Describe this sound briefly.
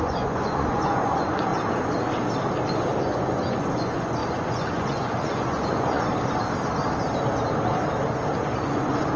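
Steady rumbling background noise.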